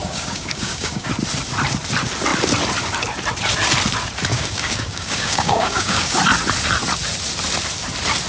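Footsteps and rustling through long grass, with many small ticks, while a dog moves about; a few short, higher dog sounds come about five and a half seconds in.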